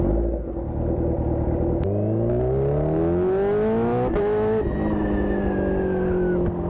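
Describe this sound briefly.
Sport motorcycle engine on a highway run.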